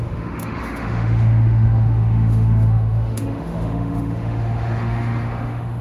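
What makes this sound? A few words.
car engine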